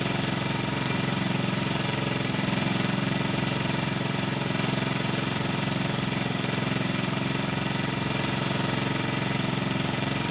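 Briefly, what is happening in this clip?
Small engine running steadily at a constant speed, with an even, unchanging hum.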